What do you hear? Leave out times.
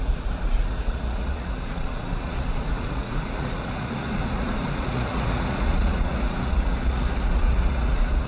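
Radio-controlled model jet aircraft flying overhead.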